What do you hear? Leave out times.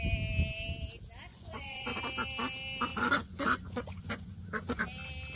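Silver Appleyard ducks quacking and chattering as the flock moves.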